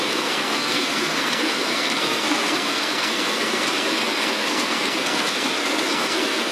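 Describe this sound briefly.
Hornby OO gauge Class 56 model diesel locomotive and its train of hopper wagons running along the model railway track, growing steadily louder as it comes closer and passes.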